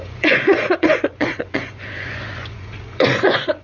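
A woman coughing several times in short fits, the loudest cough about three seconds in.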